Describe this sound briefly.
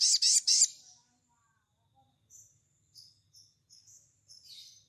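Male olive-backed sunbird singing: a sharp high note.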